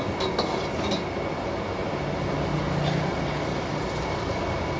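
Gas wok burner running steadily under a wok of simmering noodles in gravy, with a few light clinks of a metal ladle against the wok in the first second or so.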